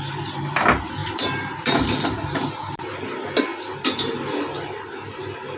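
A spoon knocking and clinking against a steel pot and a glass bowl as rasgullas are lifted out of their syrup and into the bowl. About half a dozen separate light clinks come at irregular intervals, most of them in the first four seconds.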